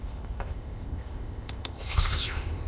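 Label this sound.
bicycle ride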